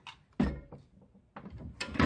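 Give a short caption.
Irregular metallic clinks and knocks from handling a bullet-swaging press and its core sizing die.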